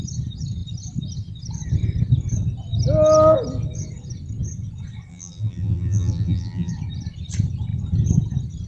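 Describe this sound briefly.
Riverside outdoor ambience: small birds chirping steadily over a low rumble.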